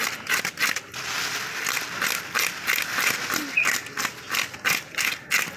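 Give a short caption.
Kitchen knife scraping the scales off a whole rohu fish.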